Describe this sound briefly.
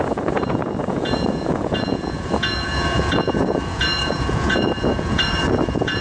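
Freight diesel locomotives rolling slowly, engines rumbling and wheels clicking over the rails.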